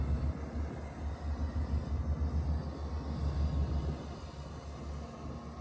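Heavy diesel engine of earthmoving machinery running steadily with a deep low rumble, easing slightly in loudness over the last few seconds.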